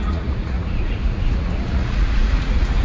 Square in front of the station, Rainy Day, Selling ice cream sounds, The traffic sounds, Binaural recordings, Zoom H4n+ Soundman OKM II